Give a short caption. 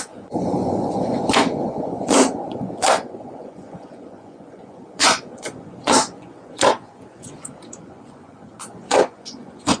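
Slime being kneaded and pressed by hand, giving irregular sharp pops and clicks as trapped air bursts. Two stretches of soft, wet squishing come between the pops.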